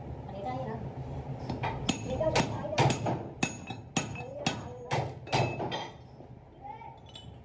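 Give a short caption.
Hammer striking a cast-iron pump housing.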